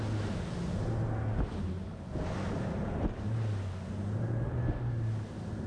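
Bass boat's outboard motor running at speed across choppy water: a steady low hum under heavy wind noise on the microphone and the rush of spray off the hull, with a few knocks as the hull hits waves.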